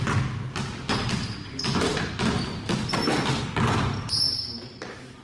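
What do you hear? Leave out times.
Several basketballs bouncing on a hardwood gym floor, a steady run of irregular thuds ringing in a large, echoing gym, with short high squeaks now and then.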